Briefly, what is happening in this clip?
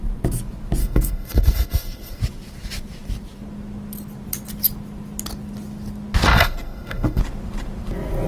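Stencil-making handwork: a marker drawing on clear plastic stencil film and a craft knife cutting and snapping through the film.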